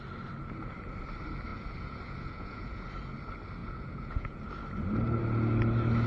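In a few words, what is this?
jet ski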